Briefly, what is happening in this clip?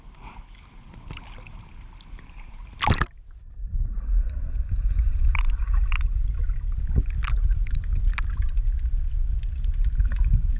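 Sea water sloshing and splashing around a waterproof action camera at the surface, with many sharp splashes and clicks. There are two long stretches of loud, low, muffled rumble.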